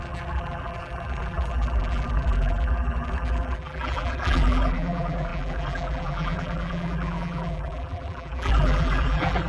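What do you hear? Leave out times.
Tractor engine running steadily.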